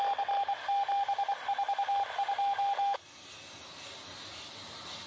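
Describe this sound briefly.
Double-stack intermodal freight train rolling past, a steady rumble and clatter of the cars.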